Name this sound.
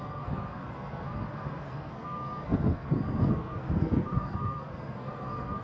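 backup alarm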